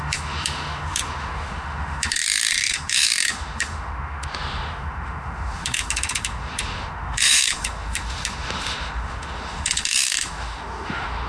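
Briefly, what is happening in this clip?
Centrepin reel's ratchet check buzzing in four short rattling bursts, with scattered clicks between them, as a hooked brown trout pulls line off the reel.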